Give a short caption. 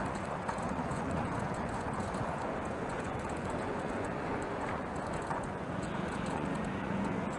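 Wind buffeting a bicycle-mounted action camera's microphone while riding, over the rumble of bicycle tyres on brick paving and traffic on the road alongside.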